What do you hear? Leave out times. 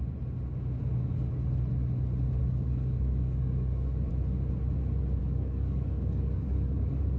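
Scania K400 coach's rear-mounted DC13 inline-six diesel running under way, heard from inside the coach.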